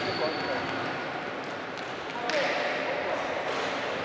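Basketball game in a sports hall: players running and a ball bouncing on the court under a steady wash of voices echoing in the hall.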